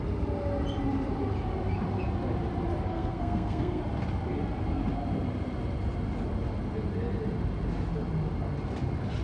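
SMRT C151B metro train slowing into a station, heard from inside the car: steady running rumble of the wheels on the track with a faint traction-motor whine that slowly falls in pitch as the train brakes.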